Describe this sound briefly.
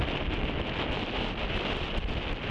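Strong wind buffeting the microphone on the bow of a moving boat, a loud, steady rumble and rush with constant gusty crackle, mixed with the hiss of rough sea.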